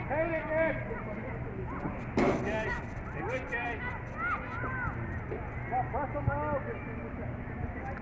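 Scattered distant shouts and calls of people at a youth soccer game, short rising-and-falling cries over a steady outdoor background. A single sharp thump comes about two seconds in.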